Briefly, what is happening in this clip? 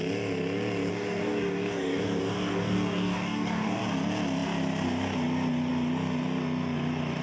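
Diesel pickup truck engine running flat out under heavy load as the truck drags a weight-transfer pulling sled. The engine note climbs slowly.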